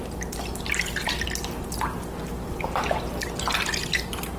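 Water dripping and splashing lightly in a glass bowl as hands wash pieces of raw meat in salted water and pull fat off them: irregular small drips and splashes, several a second.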